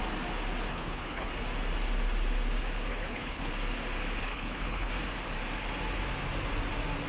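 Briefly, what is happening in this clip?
Riding aboard a Hong Kong double-decker tram: the tram's steady low rumble as it moves.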